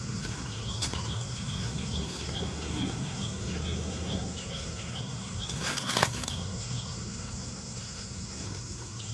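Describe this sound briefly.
Insect chorus: a steady high-pitched drone with runs of short repeated chirps.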